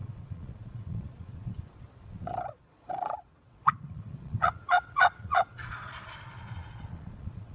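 Wild turkeys calling close by: two short notes, then four quick sharp notes, followed by a gobble that trails off about six seconds in.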